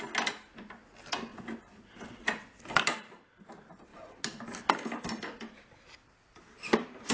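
Irregular plastic-and-metal clicks, knocks and rubbing, roughly one a second, as the drive lever, bail bar and cables on a Toro Personal Pace mower's handlebar are worked by hand. The lever's bar is broken out of its plastic mount, so working it does nothing for the self-propel drive.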